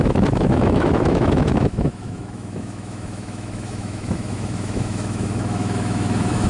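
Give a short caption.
Suzuki V-Strom motorcycle riding along, with its V-twin engine running under steady wind rush on the microphone.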